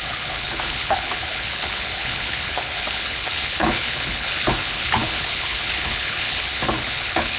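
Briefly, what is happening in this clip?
Chopped vegetables sizzling in a nonstick frying pan, with a wooden spatula clicking and scraping against the pan as it stirs.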